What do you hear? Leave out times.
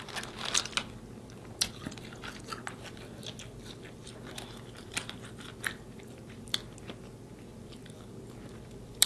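Eating snow crab legs: shells cracking and snapping and chewing close to the microphone, in scattered clicks with a few louder crunches.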